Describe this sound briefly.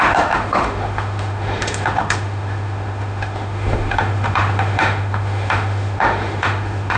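Screwdriver tightening the cover screws of a rotary switch box: irregular clusters of sharp clicks and ticks.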